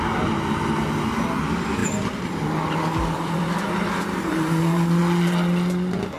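Tuned big-turbo Audi A3 1.9 TDI PD four-cylinder diesel pulling hard at full throttle from a drag-race launch. The engine note climbs steadily through the gears, with a brief break for a gear change near the end.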